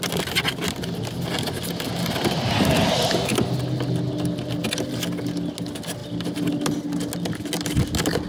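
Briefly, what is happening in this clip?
Scattered small clicks and taps of hands working a rubber trim ring onto a 1996 Toyota Tacoma's ignition lock cylinder.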